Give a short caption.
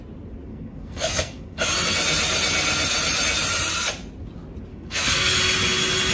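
Cordless drill boring into the wall in four bursts: two short ones.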